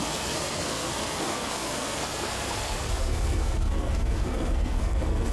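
Water rushing past a sailing yacht's hull as a steady hiss. About three seconds in, a low wind rumble on the microphone joins and the sound grows louder.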